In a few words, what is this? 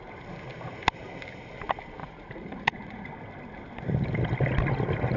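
scuba bubbles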